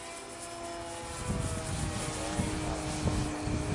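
Radio-controlled model airplane flying overhead, its motor giving a steady whine that wavers slightly in pitch, with a low, uneven rumble rising about one and a half seconds in.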